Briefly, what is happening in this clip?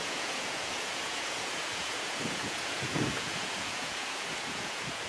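Steady outdoor background hiss with no clear single source.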